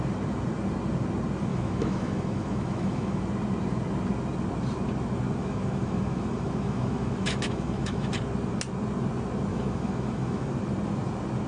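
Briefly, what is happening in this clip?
Steady rumble inside the carriage of a Class 350 electric multiple unit running slowly alongside a station platform, with a few short, sharp clicks.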